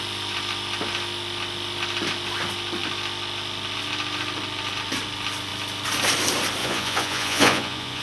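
Hot air rework station running as it heats up: a steady low hiss of blown air with a mains hum under it. A few faint clicks, and a louder rustle about six to eight seconds in.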